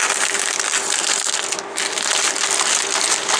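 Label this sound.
plastic bag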